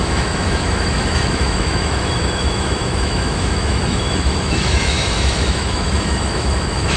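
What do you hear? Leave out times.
Two Norfolk Southern six-axle diesel locomotives running light.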